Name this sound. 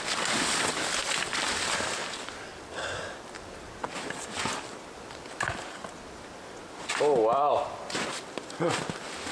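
tent fabric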